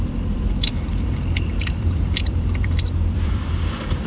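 Steady low hum of a parked car's idling engine heard from inside the cabin, with a few short, faint clicks in the first three seconds.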